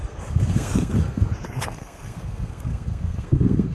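Wind buffeting a handheld camera's microphone outdoors: an uneven low rumble in gusts. There is one brief click about two seconds in.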